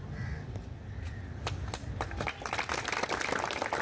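A small crowd applauding by hand: a few scattered claps about one and a half seconds in, thickening into steady applause.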